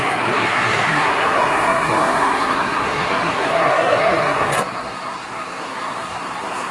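Road traffic driving past close by, including a car and a battery-electric garbage truck, heard as a steady rush of road noise. About four and a half seconds in it cuts suddenly to quieter, more distant traffic.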